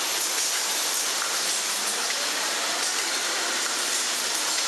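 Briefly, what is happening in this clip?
Beverage bottling production line machinery running: a loud, steady hiss and clatter.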